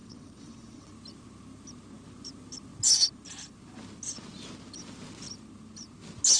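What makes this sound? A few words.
sparrow nestling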